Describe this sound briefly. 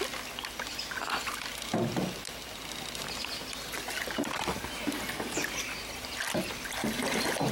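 A wooden paddle dipping and sloshing water beside a small boat.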